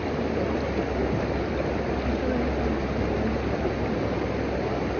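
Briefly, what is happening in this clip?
A shallow, rocky river rushing steadily over riffles and small rapids: a continuous, even water noise.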